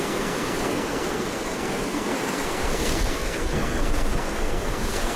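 Choppy surf washing against jetty rocks, with wind rumbling on the microphone growing louder about two and a half seconds in.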